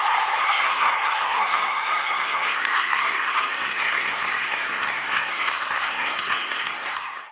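Audience applauding, which cuts off suddenly near the end.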